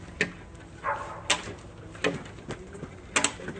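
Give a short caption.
Footsteps and a loaded hand cart pushed over rough, leafy ground, with irregular knocks and rattles.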